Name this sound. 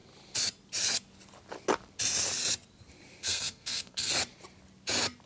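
spray can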